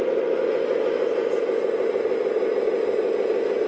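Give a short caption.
Simulated diesel truck engine sound from the RC dump truck's onboard sound module, played through its speaker and running steadily with a fast, even pulsing as the truck creeps along in low gear.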